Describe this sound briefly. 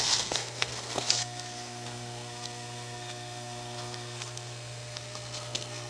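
A steady electrical hum.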